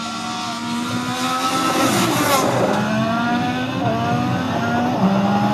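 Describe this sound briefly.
Motorcycle engine accelerating hard, its pitch climbing again and again and dropping back at each upshift through the gears.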